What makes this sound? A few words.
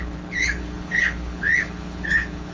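animal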